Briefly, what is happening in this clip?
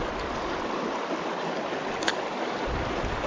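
A shallow, rocky stream rushing steadily through a small riffle.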